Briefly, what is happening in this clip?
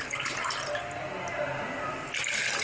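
Chicken stock poured from a glass into a steel karahi of chicken, splashing into the liquid already in the pan. It comes in three short spells of pouring.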